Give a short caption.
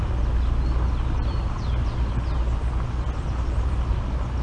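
Open-air ambience: a steady low rumble of wind on the microphone.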